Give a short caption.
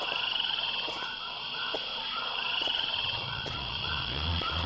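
Jungle ambience of frogs croaking in quick repeated calls over a high insect-like trill.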